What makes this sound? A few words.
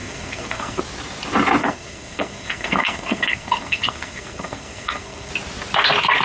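pouring liquid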